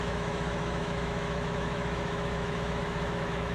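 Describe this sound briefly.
Small Honda gasoline engine on a portable pressure pump running steadily.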